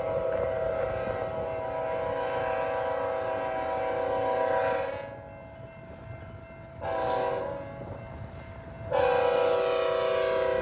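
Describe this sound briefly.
Diesel freight locomotive's multi-chime air horn sounding a long, a short and a long blast, the closing part of the grade-crossing signal. The pitch drops during the last long blast as the locomotive passes.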